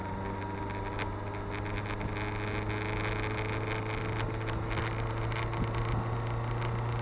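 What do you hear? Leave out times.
Honda CBR600 F4i's inline-four engine pulling away and working up through the gears.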